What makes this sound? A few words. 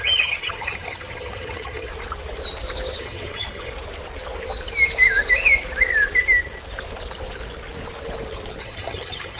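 birds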